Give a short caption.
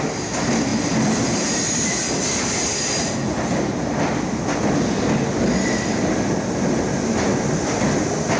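R42 subway train pulling into an underground station.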